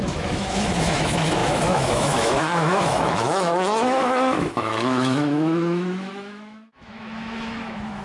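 Rally car engine at full throttle, its pitch climbing and dropping through several gear changes as the car slides past on loose gravel, tyres scrabbling. Near the end the sound cuts off abruptly and a fainter, steady engine note of another rally car follows from the distance.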